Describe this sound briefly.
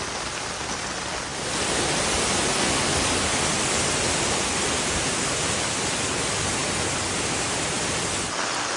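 Torrential rain pouring down onto a road, a steady hiss of water.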